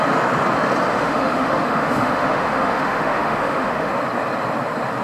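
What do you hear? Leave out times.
Loaded coal freight train rolling away along the line, a steady rumble of wheels on rail that slowly fades.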